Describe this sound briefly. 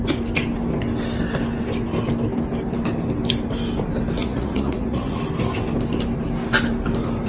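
Close-miked eating sounds of soft amala (black fufu) with egusi soup and fish eaten by hand.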